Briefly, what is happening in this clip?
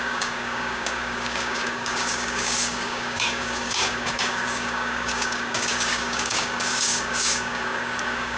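Dry naengmyeon noodles rustling and crackling as they are pulled apart by hand.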